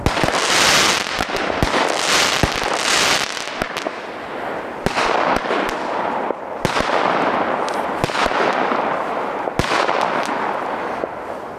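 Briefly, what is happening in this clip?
GBV Weco 'Nuclear' firework cake firing a long series of shots, sharp bangs over a continuous hiss.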